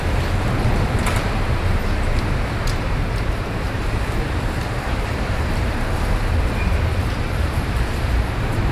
New York, Fifth Avenue, St Thomas Church
NY, USA, 6 September 2010